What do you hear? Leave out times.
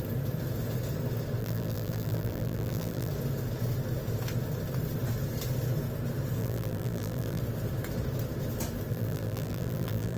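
Steady low roar of a portable gas stove's burner flame under the fish grill.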